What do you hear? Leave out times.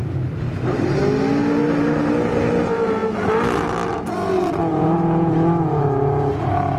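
BMW 2002 rally car's four-cylinder engine revving hard, its pitch rising and falling again and again through acceleration, lift-off and gear changes.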